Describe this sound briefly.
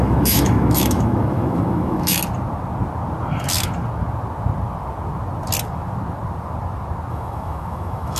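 Sharp, separate clicks and light knocks, about seven of them, from tools and parts being handled on top of the engine during a spark plug change.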